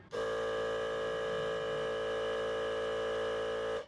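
Portable cordless tyre inflator's compressor running steadily, pumping air into a scooter tyre. It is a loud, even, humming drone that starts about a third of a second in and cuts off suddenly at the end.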